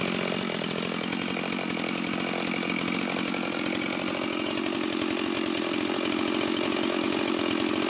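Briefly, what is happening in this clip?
Stihl 036 (MS 360) two-stroke chainsaw running steadily.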